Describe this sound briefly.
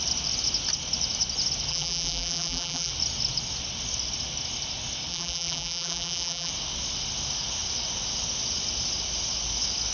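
A flock of chimney swifts gathering to roost, giving a continuous high-pitched twittering chatter of many overlapping calls.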